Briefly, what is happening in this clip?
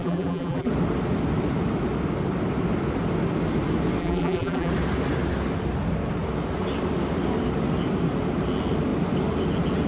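An emergency-vehicle siren wailing.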